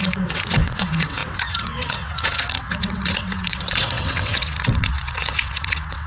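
Foil Pokémon booster pack wrapper crinkling and tearing as it is opened and the cards pulled out, a run of small irregular crackles.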